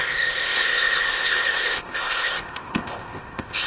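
Pepper mill grinding peppercorns: a steady grinding run that stops about two seconds in and starts again near the end.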